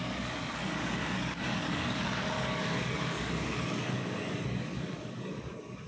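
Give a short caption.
Diesel farm tractor pulling two loaded sugarcane trailers drives past.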